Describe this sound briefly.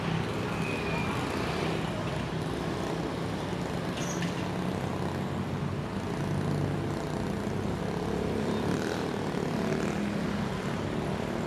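Busy street traffic of motorcycles and cars moving past.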